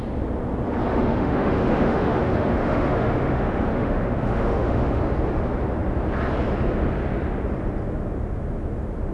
Hayange, France - Inside the bridge
Inside the concrete viaduct overlooking the town of Hayange. The box-girder bridge looks like a large sloping tunnel, in which the noise of the truck is reflected.